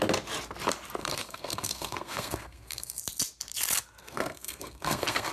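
Paper and plastic packaging rustling and crinkling as they are handled, in quick, irregular crackles of varying loudness.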